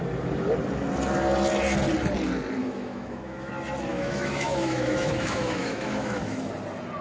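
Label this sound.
race car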